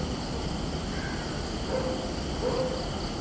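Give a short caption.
Distant Indian Railways diesel locomotive approaching, its engine a steady low rumble.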